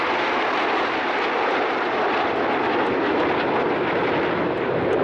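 Jet noise from a formation of Aermacchi MB-339 jet trainers, each powered by a single turbojet, passing overhead and moving away. The noise is steady, and its pitch sinks gradually.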